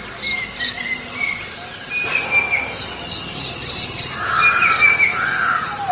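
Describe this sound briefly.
Banded bay cuckoo singing: groups of three or four loud whistled notes, repeated several times. Insects chirp throughout in quick pulses.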